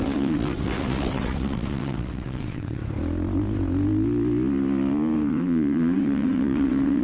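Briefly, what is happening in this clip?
2020 KTM 450 SX-F's single-cylinder four-stroke engine, heard close from on the bike while riding a motocross track.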